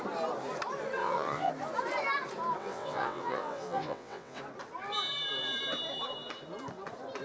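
Spectators talking and chattering close by. About four and a half seconds in, a high shrill whistle sounds for about a second, then briefly again near the end.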